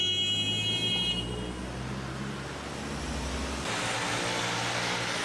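Road traffic: vehicle engines running with a low hum and a vehicle passing, growing louder about three and a half seconds in. A shrill high-pitched tone sounds for about a second and a half near the start.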